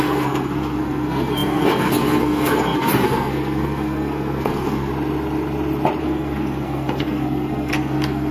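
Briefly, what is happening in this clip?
Bobcat mini excavator's diesel engine running steadily, with scattered metallic clanks.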